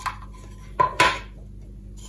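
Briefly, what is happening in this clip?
Small stainless steel nuts, bolts and washers clicking and clinking against a plastic enclosure as they are handled and fitted. A scatter of sharp clicks.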